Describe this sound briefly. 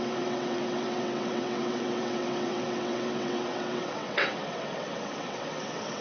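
Electric potter's wheel motor humming steadily while a clay saucer is thrown.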